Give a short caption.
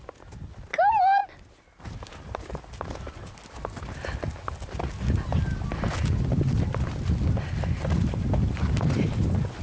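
Horse moving on grass close to the microphone.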